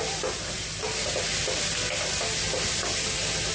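Sliced onions sizzling in oil in a frying pan, stirred and pushed around with a wooden spoon that gives short light knocks against the pan, as maple syrup goes in to glaze them.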